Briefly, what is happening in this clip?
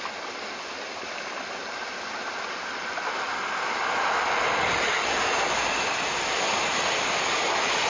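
Trains passing each other close by, the Twilight Express sleeping cars among them: wheels rolling and clacking over the rail joints.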